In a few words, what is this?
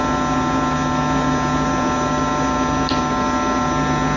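hot air gun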